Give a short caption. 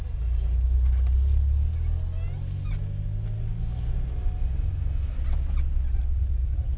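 Suzuki 4x4's engine heard from inside the cabin while driving: a low rumble that rises and falls with the revs, with scattered knocks and rattles from the rough track.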